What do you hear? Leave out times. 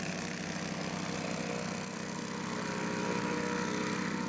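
Briggs & Stratton 16 HP four-stroke engine and propeller of a paramotor trike, idling unevenly.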